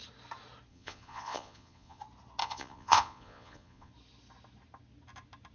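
Small scattered clicks and scrapes of a soldering iron's metal tip prying at the stiff legs of a large power transistor on a circuit board, bending them straight before desoldering, with one sharper knock a little over two and a half seconds in.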